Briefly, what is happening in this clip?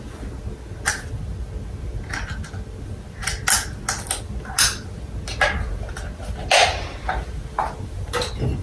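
Porter-Cable 20V cordless drill driving a screw into a ceiling fan's metal base plate.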